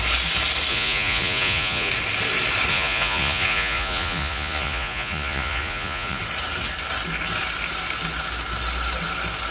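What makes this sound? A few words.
frying bacon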